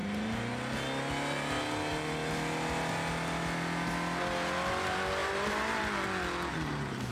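Off-road 4x4's engine revving under load as it drives up a steep bank: the pitch rises at the start, holds steady for a few seconds, swells briefly, then climbs sharply near the end and falls away.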